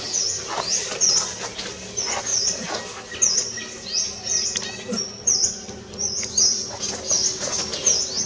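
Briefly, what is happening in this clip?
Newborn long-tailed macaque crying.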